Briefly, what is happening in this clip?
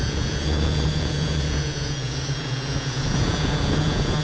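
Electric motors and propellers of a multirotor drone in flight, heard through the camera mounted on the craft: a steady, loud hum with a strong low note and higher overtones.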